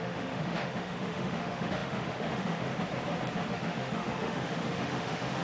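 Water pouring over a low mill dam, a steady rushing sound.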